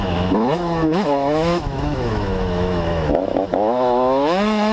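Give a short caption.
A motocross bike's engine heard close up from on board, revving up and dropping back over and over as the rider accelerates and backs off around the track, with a few steadier stretches held at speed.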